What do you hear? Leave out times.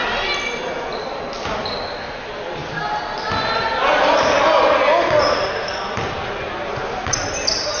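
Live basketball game in a gymnasium: players' and spectators' voices calling out, with a basketball bouncing on the hardwood court and short sharp knocks, all echoing in the large hall.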